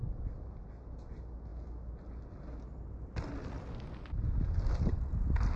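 Hardtail mountain bike rolling fast over a hard-pack trail: tyre roar and wind buffeting a chest-mounted action camera's microphone, with a short noisy surge a little past halfway and louder rumbling over the last couple of seconds as the bike runs through the rollers.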